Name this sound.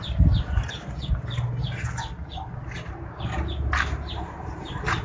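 chick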